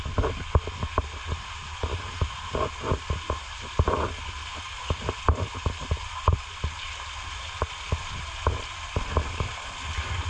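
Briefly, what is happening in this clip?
Steady splashing hiss of water falling from the cave ceiling into a pool.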